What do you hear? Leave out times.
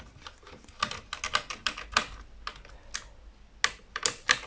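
Light, irregular clicking and ticking of a small screwdriver turning screws into the metal drive bracket of an all-in-one computer, with screws handled against the metal. Two long runs of clicks.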